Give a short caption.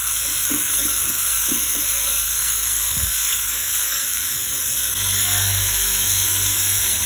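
Blended spice paste with shrimp paste sizzling in a nonstick frying pan as it is stirred with a silicone spatula. A steady frying hiss runs throughout, with a few soft knocks and scrapes of the spatula against the pan.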